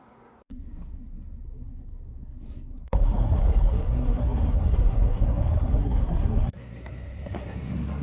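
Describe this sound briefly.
Pickup truck sounds in three cut-together parts: a passing truck's road noise fading away.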